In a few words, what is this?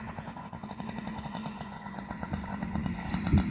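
model airplane engine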